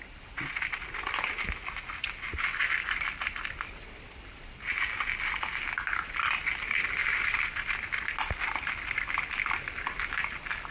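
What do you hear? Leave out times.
Puppies eating dry kibble from a metal tray.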